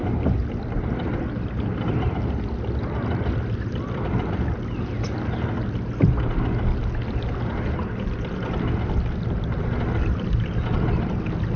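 Lake water lapping and splashing against a kayak's hull, with wind rumbling on the microphone. There is a single light knock about halfway through.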